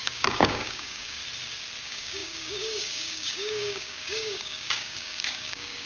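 An owl hooting softly, four short hoots in a row, after a sharp click just under half a second in.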